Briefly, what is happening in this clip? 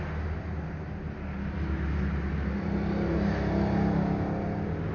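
Electric hair clipper running with a steady low buzz as it cuts the hair around the side of the head and ear.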